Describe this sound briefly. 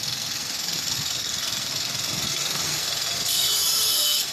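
Street traffic noise with engines running and some background voices.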